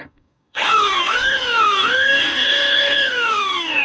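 Lepus Mk2 foam-dart blaster's flywheel motors spinning up with a rising whine about a second in. The pitch dips and climbs again twice, holds steady with a rougher motor noise underneath, then winds down near the end. It is a test run after rewiring the motors through a single MOSFET on a small 2S LiPo, and it works.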